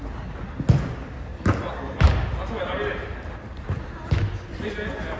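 A football thudding six times at irregular intervals as it is kicked and strikes the wooden perimeter boards of an indoor turf pitch. Each thud is sharp and echoes briefly in the large hall.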